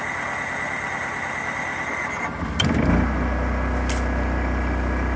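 Onan 2500 LP propane generator cranking over on a cold start after sitting about 25 days, with an even pulsing and a whine, then catching about two and a half seconds in and settling into a steady running hum, heard from inside the truck camper. A few sharp clicks follow just after it catches.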